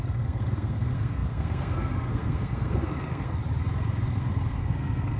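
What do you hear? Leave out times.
Motorcycle engines idling and running slowly with a steady low rumble.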